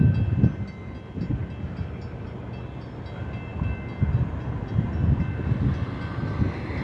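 Railroad crossing bell ringing steadily at about three strikes a second, over the low rumble of a slow-moving Metra commuter train. Gusts of wind buffet the microphone now and then.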